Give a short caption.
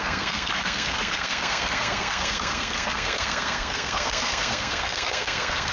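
Floodwater flowing along a street, a steady rush with repeated short splashes of boots wading through it.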